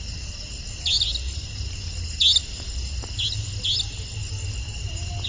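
Night crickets trilling steadily, with short high chirps every second or so and a low rumble underneath.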